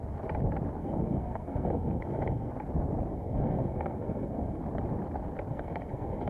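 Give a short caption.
Wind buffeting the microphone of a camera riding on a mountain bike, a dense low rumble that swells and dips, with scattered sharp clicks and rattles from the bike going over rough ground.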